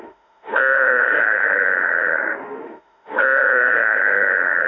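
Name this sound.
animal call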